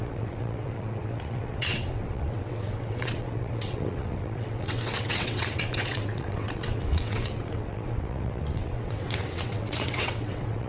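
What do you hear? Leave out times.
Small metal wheelchair parts being handled.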